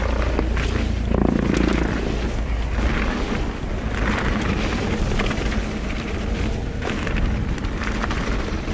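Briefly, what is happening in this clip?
Mountain bike riding fast down a dirt trail: wind buffeting the camera microphone as a steady low rumble, with tyre noise and frequent knocks and rattles from the bike over rough ground.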